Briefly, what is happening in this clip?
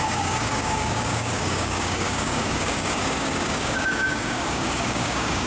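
Steady road traffic noise of cars and vans with their engines running.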